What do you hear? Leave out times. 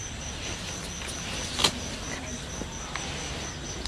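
Crickets chirping steadily in the background, a high, evenly pulsed trill. Scattered soft clicks are heard over it.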